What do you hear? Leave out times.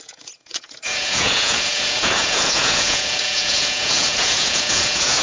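Workshop handling sounds: taps, rubbing and clatter of tools and parts on a metal bench.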